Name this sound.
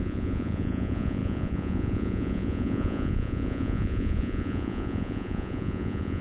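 train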